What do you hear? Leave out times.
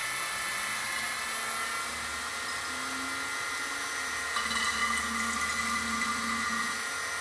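Electric hydraulic pump of an RC hydraulic Kobelco SK500 LC excavator running with a steady high whine while it pushes hydraulic oil out through a drain hose.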